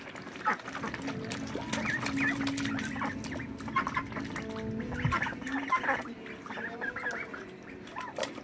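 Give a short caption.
A flock of runner and Pekin ducks quacking in many short calls, with clicks from their bills dabbling in a muddy puddle.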